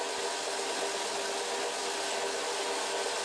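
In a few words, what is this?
belt sander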